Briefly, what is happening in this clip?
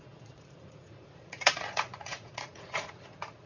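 Stainless steel cutlery (forks, spoons, knives, chopsticks) clinking and clattering as handfuls are set down into a plastic drawer organiser tray, in irregular clusters of sharp clinks.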